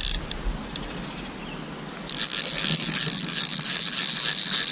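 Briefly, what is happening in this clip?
Fly reel's click-pawl drag buzzing as a hooked brown trout runs and takes line, the sign of a big fish.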